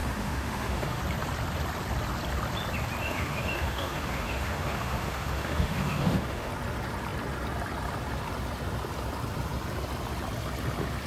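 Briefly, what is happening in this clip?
Steady rush of running water, rainwater runoff after heavy rain.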